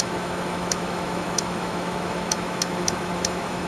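Seven irregular typing clicks from an iPod touch's on-screen keyboard, one per letter as a word is typed, over a faint steady hum.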